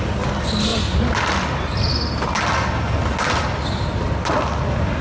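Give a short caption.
Squash rally.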